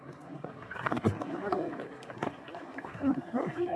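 Swimming-pool water splashing and sloshing around a waterproofed tablet held at and just under the surface, with a thump about a second in.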